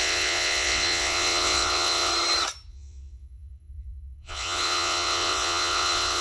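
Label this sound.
power drill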